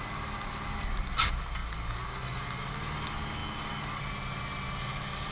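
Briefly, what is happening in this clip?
Zetor 10145 tractor's diesel engine running steadily under way, heard from inside the cab.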